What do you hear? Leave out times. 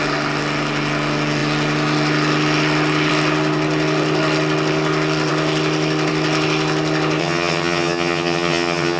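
Small helicopter's engine and rotor running steadily with a whine of several steady tones.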